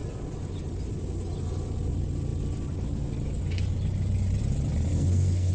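A motor engine running with a low hum, growing louder over several seconds and dropping away suddenly near the end.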